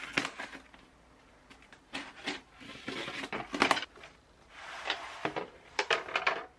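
A cardboard shipping box being unpacked by hand: short scrapes and rustles as the flaps are pulled open, then wooden flat-pack shelf panels being lifted out, knocking against the cardboard and each other.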